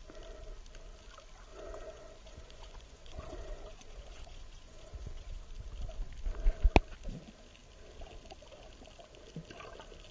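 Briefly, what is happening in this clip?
Muffled water noise picked up by a camera held underwater while snorkeling: a steady low rumble and sloshing.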